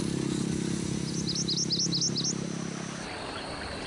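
A small bird chirping a quick run of short high notes for about a second, over a low steady hum that fades and stops near the end.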